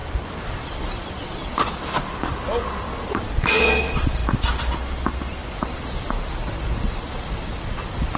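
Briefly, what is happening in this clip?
Tennis ball struck by rackets and bouncing on the court, with scattered footsteps and scuffs.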